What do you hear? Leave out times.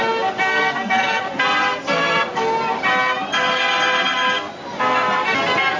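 Fairground organ of a set of carousel gallopers playing a brisk tune in rhythmic, horn-like chords.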